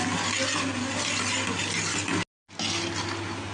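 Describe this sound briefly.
Metal ladle stirring and scraping custard as it thickens in a steel pot on the stove.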